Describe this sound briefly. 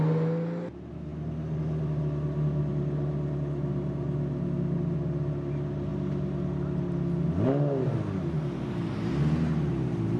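Ferrari V8 sports car engines accelerating hard, the pitch climbing and dropping back at each upshift several times.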